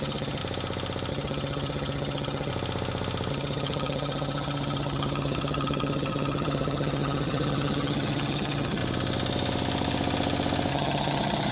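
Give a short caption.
RT125 Plus single-cylinder horizontal diesel engine running on a test stand.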